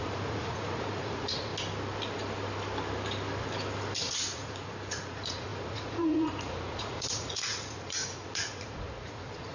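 Crisp cracks and crunches of fried fuchka (pani puri) shells being broken open with the fingers and bitten, about a dozen short sharp snaps starting about one and a half seconds in, over a steady low hum.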